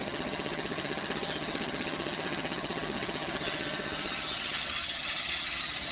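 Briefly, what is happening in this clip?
Large engine-driven circular saw bench blade ripping through salam (Indonesian bay) logs, with the machine running steadily underneath.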